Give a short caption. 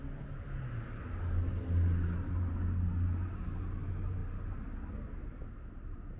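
A car passes by on the street.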